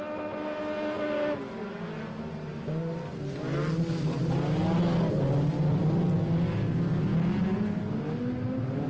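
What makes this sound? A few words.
race cars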